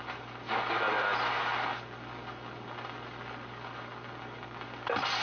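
Philco 37-640 tube radio tuned across a shortwave band: static and hiss with snatches of garbled station audio over a steady low hum, and near the end a station voice comes in loud and clear.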